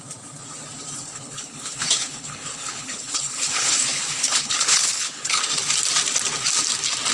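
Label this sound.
rustling branches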